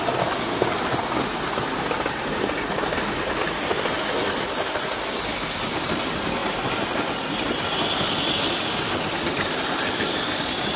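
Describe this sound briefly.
HO-scale model train running on its layout track: a steady rushing hiss from the wheels on the rails.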